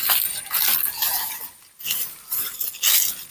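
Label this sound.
dry leaves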